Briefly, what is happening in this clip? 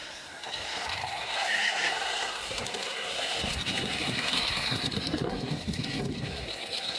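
Small electric motor of a radio-controlled rock crawler whining as it crawls over rock, the whine wavering with the throttle.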